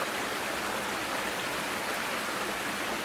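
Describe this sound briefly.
Steady, even rushing noise like running water from a stream, unchanging throughout.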